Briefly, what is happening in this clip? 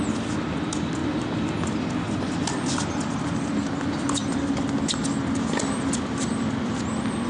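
A steady low engine-like hum of a motor running, growing slightly louder, with scattered faint high ticks and chirps over it.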